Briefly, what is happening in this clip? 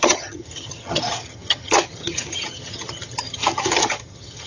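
Dry sand-cement lumps crumbled by hand, the grit and small stones pouring into a plastic basin: a gritty hiss with many sharp clicks and ticks.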